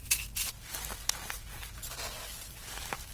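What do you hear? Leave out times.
Crumbled reformed gym chalk (cornstarch and baking soda) worked by hand in a mesh sieve.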